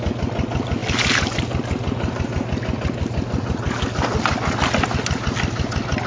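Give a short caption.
A small engine running steadily with an even low throb, while muddy water splashes and trickles in short bursts as hands work in the shallow mud and wade through it.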